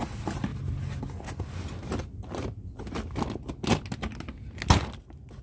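Hand tools clinking and rattling against each other as someone rummages through a soft-sided tool bag, with a sharper clack about five seconds in.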